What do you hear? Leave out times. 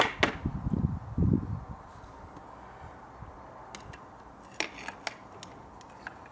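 Aluminium glazing beads being knocked and clicked into place on a window sash.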